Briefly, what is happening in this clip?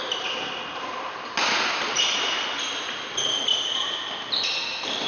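Badminton doubles rally: court shoes squeaking in short high chirps on the mat, with sharp smacks of rackets hitting the shuttlecock.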